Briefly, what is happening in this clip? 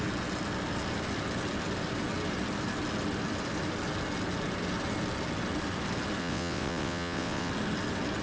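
Farm tractor engine running steadily, a loud, even drone that holds the same pitch throughout.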